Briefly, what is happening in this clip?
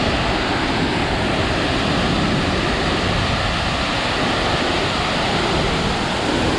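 Steady roar of a waterfall in flood, muddy water pouring over rocks and rushing past below.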